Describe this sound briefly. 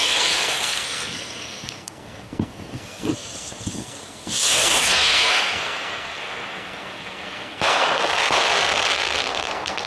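Double-break ball shell bottle rockets fired one after another.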